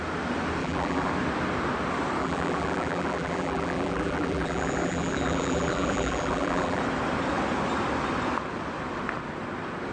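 Steady rush of traffic on a multi-lane highway as cars and a lorry pass, easing a little about eight and a half seconds in.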